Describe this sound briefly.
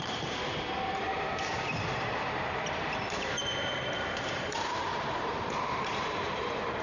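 Badminton rackets striking a shuttlecock in a rally.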